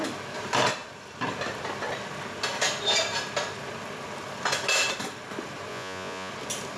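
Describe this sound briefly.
A wooden spatula and a steel lid clinking and knocking against a large stainless-steel stockpot as mung bean sprouts are stirred, in irregular strokes with a few louder knocks, over a steady hiss.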